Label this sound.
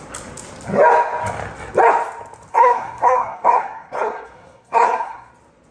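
dog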